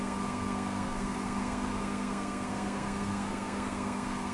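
Steady background hum with a faint higher whine and an even hiss, unchanging throughout, with no distinct event.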